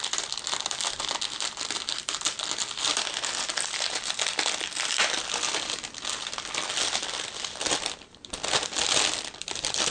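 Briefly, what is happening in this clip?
Clear plastic bags of diamond painting drills crinkling as they are handled and unfolded.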